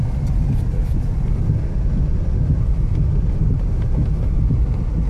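Car driving over a rough gravel and dirt road, heard from inside the cabin: a steady low rumble of tyres and suspension, with a few faint ticks.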